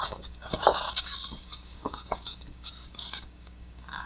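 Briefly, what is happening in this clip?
A large glossy page of an oversized Taschen art book being turned by hand: stiff paper rustling and crackling in short, irregular crinkles.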